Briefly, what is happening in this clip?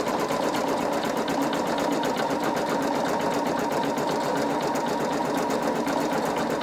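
Singer EM9305 embroidery machine stitching out a design.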